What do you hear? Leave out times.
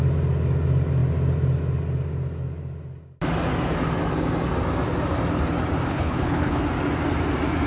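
Claas Dominator 98 SL combine harvester running under load while cutting and threshing wheat: a steady deep engine drone with a fast, regular pulsing.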